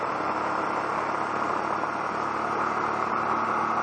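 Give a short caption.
Honda NT700V motorcycle's V-twin engine running at road speed under a steady rush of wind and road noise.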